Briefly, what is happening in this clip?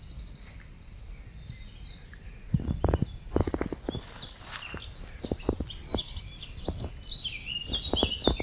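Woodland songbirds singing.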